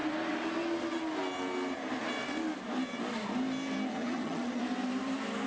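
A pack of rallycross cars racing together at high revs, several engines running hard at once with their pitch rising and falling, and a brief dip about two and a half seconds in.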